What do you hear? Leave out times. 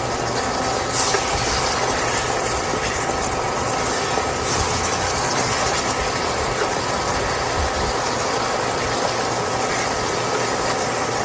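Pechay and shiitake simmering and sizzling in a stainless steel pot over a steady cooktop hum with a faint whine. A silicone spatula stirs the greens now and then, with a few short rustling swells and small taps against the pot.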